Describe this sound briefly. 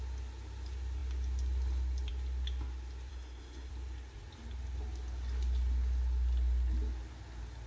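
Golden-fried sliced onions, garlic and whole spices sizzling in hot oil, a steady hiss with scattered small crackles over a low hum.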